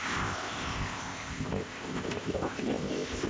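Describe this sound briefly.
A car driving past.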